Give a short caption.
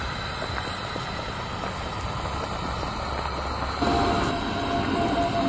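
Broth boiling hard in a wide metal pan over a gas burner: steady burner noise with bubbling.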